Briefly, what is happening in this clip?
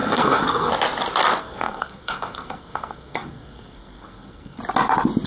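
Plastic toy tractor and dump trailer being handled and pushed over a carpet play mat.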